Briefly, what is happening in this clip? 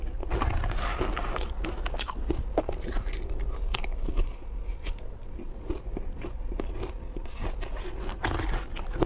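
Close-miked biting and chewing of soft shaved ice coated in matcha powder: a dense, irregular crunching and crackling that runs without a pause.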